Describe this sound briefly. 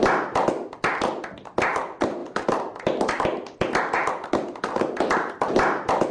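One person's hand clapping.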